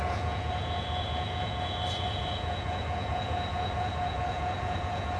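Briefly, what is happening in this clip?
Diesel locomotive at the head of a passenger train running with a steady low rumble and a steady hum as the train pulls out after its departure whistle.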